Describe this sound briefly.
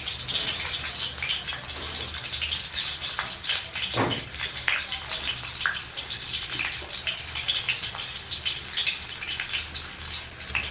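Hot oil sizzling and crackling in a wok with frying garlic cloves.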